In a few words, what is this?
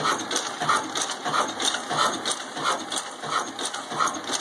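diesel engine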